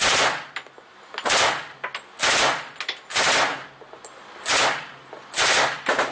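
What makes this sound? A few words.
gunfire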